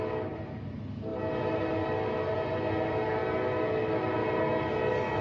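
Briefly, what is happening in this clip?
Freight locomotive horns over the rumble of a passing train.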